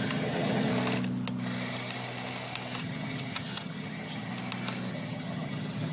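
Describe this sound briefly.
Radio-controlled M1A2 Abrams model tank giving off a faint, steady low hum.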